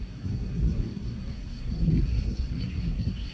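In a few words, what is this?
thunder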